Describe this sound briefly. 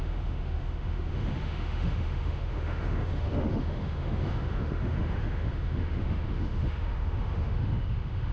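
Engine of a city transit bus running close by, a steady low hum.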